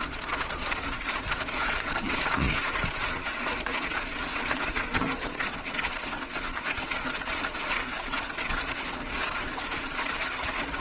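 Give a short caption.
Mountain bike rolling along a dirt road: a steady crunch of tyres on gravel, with many small clicks and rattles from the bike and a few low knocks over bumps.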